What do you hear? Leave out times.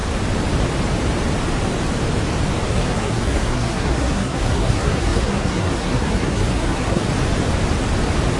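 Steady, even rushing of a large waterfall's falling water, with no other sound standing out.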